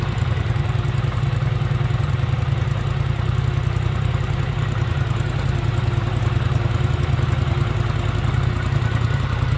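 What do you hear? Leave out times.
Polaris Sportsman ATVs' parallel-twin engines idling steadily.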